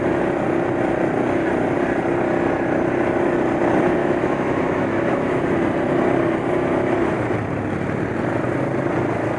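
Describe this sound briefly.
ATV engine running steadily while riding a rocky dirt trail.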